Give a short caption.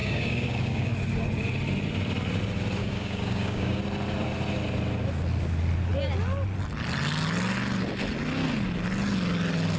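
Lifted pickup truck engines revving as the trucks churn through a mud pit, the pitch rising and falling with the throttle.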